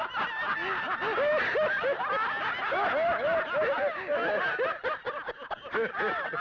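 A group of men laughing heartily together, many quick overlapping laughs.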